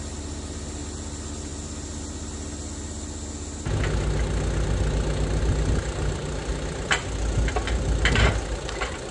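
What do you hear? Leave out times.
An engine running steadily at an even speed.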